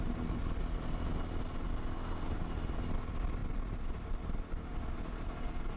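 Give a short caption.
TVS Apache motorcycle engine running steadily while cruising on an open road, with heavy wind rushing over the bike-mounted microphone.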